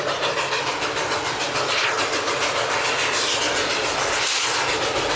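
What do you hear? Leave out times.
Durango & Silverton K-28 class 2-8-2 steam locomotive 473 working hard with a train, its exhaust beats growing steadily louder as it approaches.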